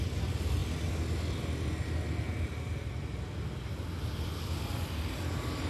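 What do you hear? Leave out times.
Steady low engine rumble mixed with passing road traffic.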